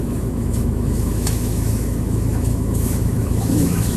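Car engine running at low speed, heard from inside the cabin as a steady low hum, with a short knock near the end.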